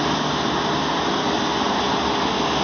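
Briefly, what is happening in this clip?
Airbus A340-500's four Rolls-Royce Trent 500 turbofans running at taxi power: a steady, loud jet rush with a faint high whine over it.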